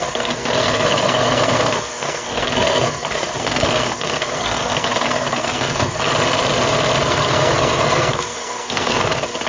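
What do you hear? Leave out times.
Electric hand mixer running steadily.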